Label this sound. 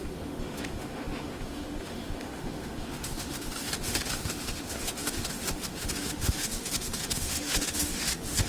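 lens tapping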